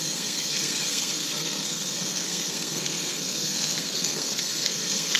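Trout fillets sizzling in butter in a nonstick frying pan over a portable gas stove: a steady hiss with faint scattered crackles.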